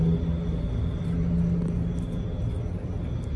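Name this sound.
rumble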